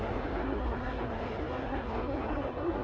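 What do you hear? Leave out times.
Boeing 787-9's Rolls-Royce Trent 1000 jet engines on the landing roll on a wet runway, over the hiss of tyre spray.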